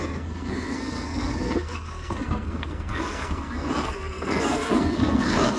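Electric RC monster trucks, one a Traxxas Maxx 4S, driving over turf, with motor and tyre noise that grows louder as they come close, about four seconds in.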